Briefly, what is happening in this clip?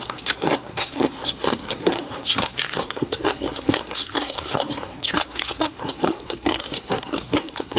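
Close-miked chewing of a mouthful of flying fish roe (tobiko), the tiny eggs crunching and popping as a dense run of small crackly clicks.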